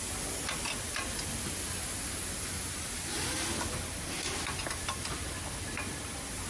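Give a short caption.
Several sharp clicks and light knocks over a steady background hiss.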